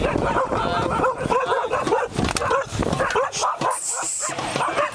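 A dog yipping over and over in quick, short calls, with people's voices underneath.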